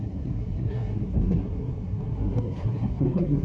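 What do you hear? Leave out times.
Class 455 electric multiple unit running along the track, heard from inside its rear cab: a steady low rumble.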